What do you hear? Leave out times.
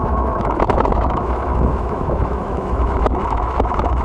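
Bicycle riding along a paved path: a steady low rumble of wind and road noise on the bike-mounted camera's microphone.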